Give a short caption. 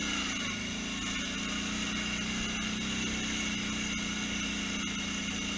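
ATV engine running at low speed, a steady drone whose pitch rises and dips slightly as the vehicle drives along a grassy trail.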